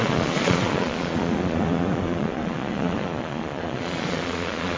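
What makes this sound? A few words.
sea waves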